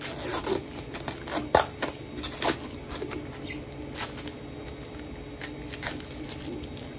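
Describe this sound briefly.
Handling noise of a metal SSD caddy and small plastic parts being fitted into a server's slim optical drive bay: rubbing, scraping and clicking in irregular bursts, with quiet gaps between.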